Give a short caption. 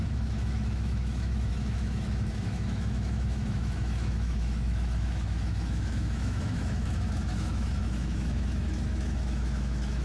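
1967 Chevrolet SS engine running steadily, heard from inside the cabin.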